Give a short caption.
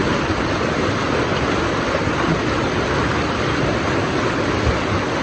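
River water rushing over boulders through a small rapid: a steady, even white-water noise.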